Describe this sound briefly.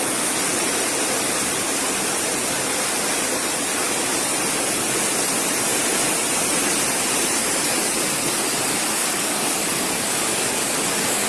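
Floodwater rushing and churning in a torrent down a street, a loud, steady rush of water without a break.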